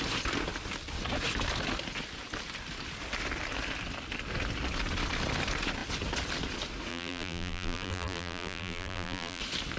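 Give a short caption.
Mountain bike ridden fast down a wet dirt singletrack.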